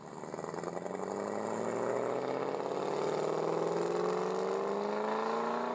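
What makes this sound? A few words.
car engine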